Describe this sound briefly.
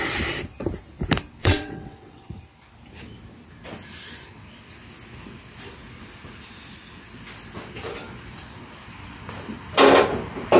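Intermittent clanks and knocks of tools and metal body parts being handled while the seat and rear fenders of a Cub Cadet 126 garden tractor are unbolted.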